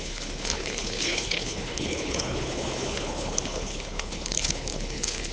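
Steady low rumble and hum inside a coach bus, with scattered short clicks and rustles close to the microphone.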